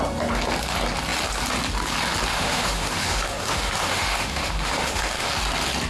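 Clear plastic bags holding model-kit runners crinkling as they are handled and turned over.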